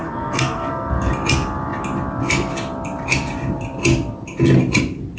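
Light ticks and clicks, about one a second, as a pointed scriber is worked against a capped copper pipe to mark it.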